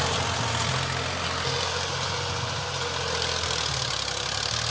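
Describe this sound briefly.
Ghazi farm tractor's diesel engine running steadily under load while pulling a tillage implement through ploughed soil.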